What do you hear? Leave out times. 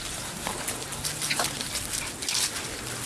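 Twelve-week-old puppies playing in grass and dry leaves: scattered rustling and light scuffling, with a few faint short yips.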